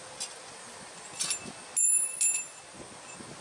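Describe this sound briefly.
Steel brake hardware on a truck's S-cam brake being handled and fitted: a few light metallic clicks.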